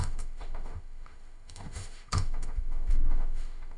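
Typing on a computer keyboard: an irregular run of key clicks, with a heavier thump a little after three seconds in.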